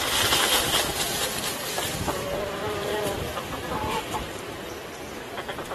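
Chickens clucking softly, a few short calls about halfway through, with a brief hissing noise about half a second in.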